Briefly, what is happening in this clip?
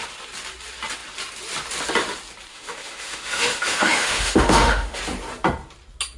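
Plastic packaging crinkling and rustling as a paddle board paddle is unwrapped.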